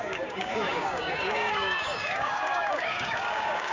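Sideline crowd of many overlapping voices yelling and cheering as a ball carrier runs into the open field, holding loud throughout.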